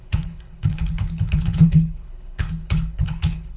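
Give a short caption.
Typing on a computer keyboard.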